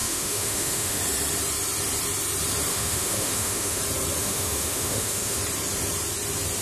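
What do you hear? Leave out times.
BTALI BT 2200 HPW electric pressure washer running steadily, its induction motor and pump humming under the hiss of the high-pressure water jet spraying against a motorcycle.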